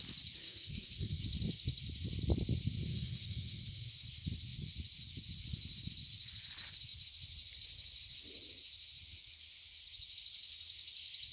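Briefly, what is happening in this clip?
A dense chorus of cicadas buzzing steadily at a high pitch, with intermittent low rumbles underneath.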